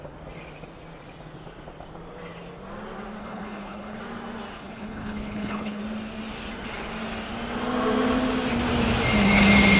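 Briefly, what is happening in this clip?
Skoda Fabia R5 rally car's turbocharged four-cylinder engine running hard as the car approaches at speed.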